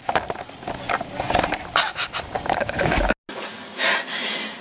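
Scattered clicks and knocks of a handheld camera being moved about, then, after a sudden cut, a run of short hissing breaths through the nose, about one a second.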